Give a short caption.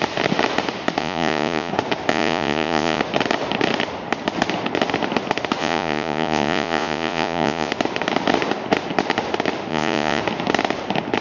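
Fireworks display.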